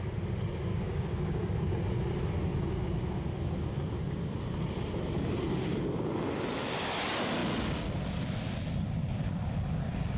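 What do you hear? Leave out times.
F-16 fighter jets' engines during takeoff, a continuous jet roar that swells and fades again several times as each aircraft passes.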